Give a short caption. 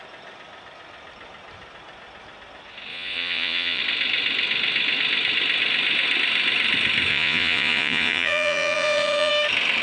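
Speaker of a DigiSound sound card in a Gauge 1 model Class 03 diesel shunter.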